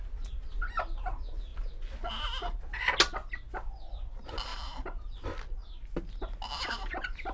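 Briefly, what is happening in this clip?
Chickens clucking in many short calls.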